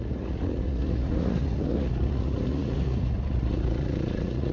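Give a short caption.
Enduro dirt bike engine heard close up while riding, its note repeatedly climbing and dropping as the throttle is opened and eased, with knocks and rattles from the bike over rough ground.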